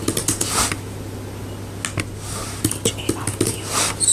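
Typing on an Acer Chromebook 11 laptop keyboard: scattered bursts of key taps. A brief high squeak about four seconds in is the loudest sound.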